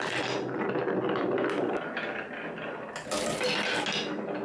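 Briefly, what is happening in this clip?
A few sharp wooden knocks as a track piece is set down.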